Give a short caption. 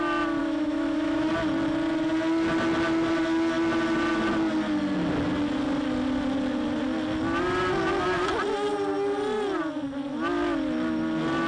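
Mini Mamba 250-size quadcopter's motors and propellers whining in flight, heard close up from the craft itself, the pitch rising and dipping as the throttle changes.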